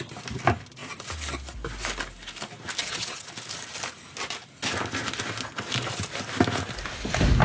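Kraft packing paper rustling and crumpling in irregular flurries as wrapped parcels are handled and lifted out of a cardboard shipping box, loudest near the end.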